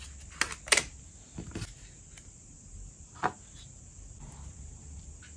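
Light metal clicks of binder clips being unclipped from a silicone candle mould and set down: a couple about a second in, two more near two seconds and a last one about three and a half seconds in, with faint handling between.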